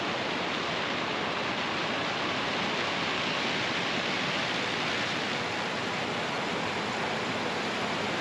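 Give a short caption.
Steady rushing air noise.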